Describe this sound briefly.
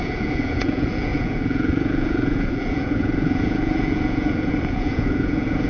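Engine of an off-road ride vehicle running at a steady pace, under a heavy low rumble. A few sharp clicks and rattles come through here and there.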